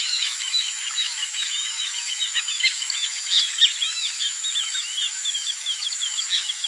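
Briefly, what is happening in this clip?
Wetland wildlife chorus.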